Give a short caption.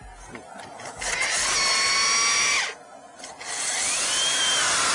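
Electric core drill with a 125 mm diamond core bit boring through a brick wall.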